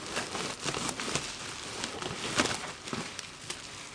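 Plastic bubble wrap crinkling and crackling as it is pulled out of a cardboard box, a dense run of small crackles with a few sharper ones.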